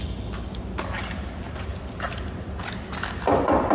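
Knuckles rapping several times in quick succession on the steel lower body panel of a 1984 Dodge D150 pickup, starting about three and a half seconds in, over a low steady hum. The knocking tests that the rust-spotted metal is solid.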